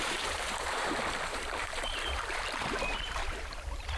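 Wind buffeting the microphone, with small waves lapping at the pond's edge.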